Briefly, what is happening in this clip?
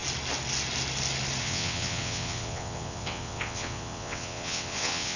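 Paint roller working DuraTex roller-grade textured coating onto a speaker cabinet in light passes: a faint sticky rolling sound with a few light clicks, under a steady high-pitched whine.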